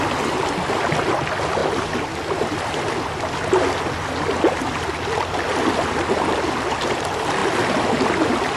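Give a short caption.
Steady, even rushing hiss of outdoor lakeside ambience.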